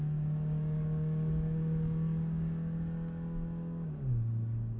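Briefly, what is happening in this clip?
Toyota Camry four-cylinder engine screaming at full throttle with its exhaust fallen off, so the raw, unsilenced exhaust note comes straight from the header.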